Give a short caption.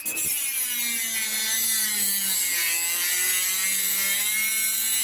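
Rotary tool with a small abrasive cut-off wheel grinding through a steel bolt on a steering column lock.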